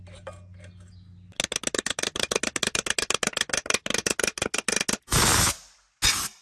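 Hand tools working on the CVT clutch shaft while new clutch bearings are fitted: a fast, even run of clicks or taps, about ten a second, after a faint hum. Near the end come two short bursts of hiss.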